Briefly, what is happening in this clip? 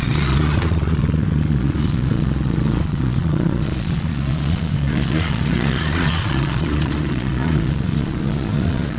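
Dirt bike engines running on a wooded trail: a steady low engine rumble throughout, with bikes revving as they pass now and then.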